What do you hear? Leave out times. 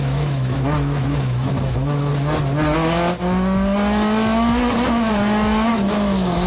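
Race car engine heard from inside the cockpit, revving up and dropping back again and again as the car accelerates and slows through a slalom course.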